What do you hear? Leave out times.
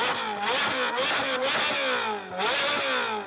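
Ferrari 458 Speciale's V8 with a Fi valved exhaust, revved again and again at standstill, each rev rising and dropping back with sharp pops and cracks from the exhaust.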